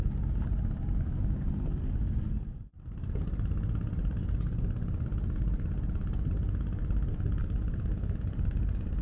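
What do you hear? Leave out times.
Boat engine idling, a steady low rumble.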